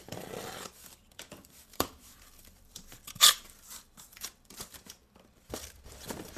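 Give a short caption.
Sealed trading-card packaging being torn open and handled: plastic wrap and cardboard tearing and crinkling.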